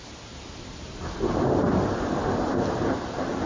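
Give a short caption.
Thunder over steady rain.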